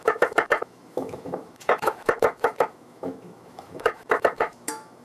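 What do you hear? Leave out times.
Chef's knife chopping yellow potatoes on a walnut end-grain cutting board: three quick runs of about five to seven sharp knocks each.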